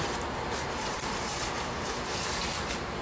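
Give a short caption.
Hands rummaging in a cardboard box of packed stainless brewing fittings: soft scattered rustling of the packing.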